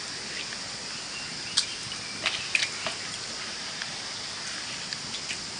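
A hand working in a plastic basin: a few faint, scattered clicks and small wet sounds over a steady faint high hiss.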